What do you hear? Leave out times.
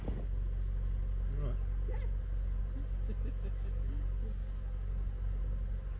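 Narrowboat's diesel engine running at a steady low hum.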